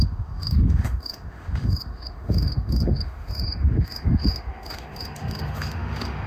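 A cricket chirping steadily, about three short chirps a second, with irregular low thumps in the first half.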